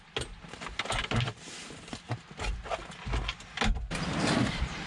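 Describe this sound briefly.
Rustling, clicks and knocks of clothing and objects being handled, with the camera itself moved about.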